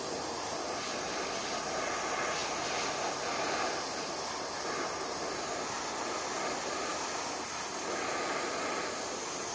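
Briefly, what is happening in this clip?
Airbrush spraying paint: a steady hiss of air, louder in stretches as the trigger is worked.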